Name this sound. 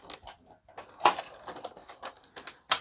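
sewing machine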